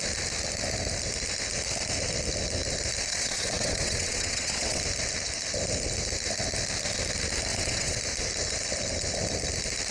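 Steady mechanical whirring with a fast, even flutter.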